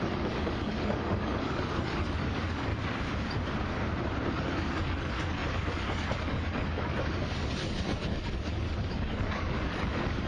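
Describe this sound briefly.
Loaded ethanol tank cars of a long freight train rolling steadily past: a continuous rumble of steel wheels on the rails, with faint clicks recurring at fairly even spacing.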